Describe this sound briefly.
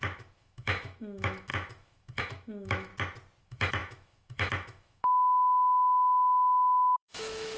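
Knife chopping vegetables on a wooden chopping board in quick, evenly repeated strokes.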